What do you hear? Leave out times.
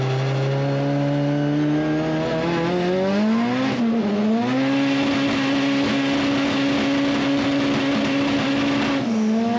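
Drift car's engine heard from inside the cabin on a track run.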